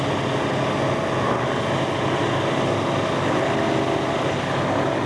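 Engines of racing powerboats running flat out at a distance, blending into a steady, even drone.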